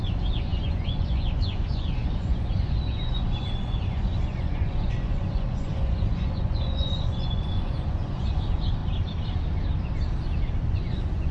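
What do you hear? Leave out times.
Early-morning songbirds chirping over a steady low background rumble.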